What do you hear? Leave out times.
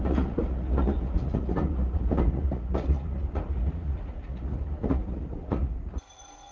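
Steam saddle-tank locomotive pulling away with its train.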